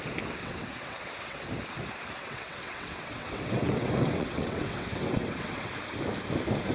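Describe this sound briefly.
Steady rush of water spilling from a concrete sluice outlet into a canal.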